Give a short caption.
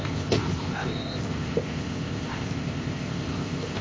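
A steady low engine hum runs throughout. Over it come a few sharp knocks as blocks of ice are handled into the hold.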